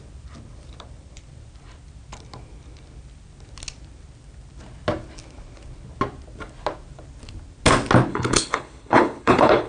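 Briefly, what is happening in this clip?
Self-adjusting wire stripper stripping the insulation off a solar PV cable: small clicks of handling.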